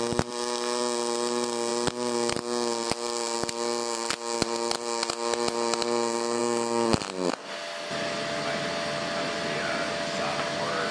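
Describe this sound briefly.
Pulse MIG welding arc from an HTP Pro Pulse 200 running a long arc length on a steel outside corner: a steady pitched buzz with frequent crackles.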